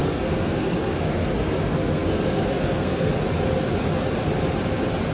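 Automatic car wash tunnel running around the vehicle, heard from inside the cabin: a steady rushing roar of water and cloth washing over the windshield, with a low rumble and a faint steady hum.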